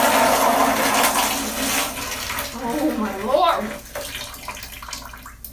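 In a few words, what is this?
water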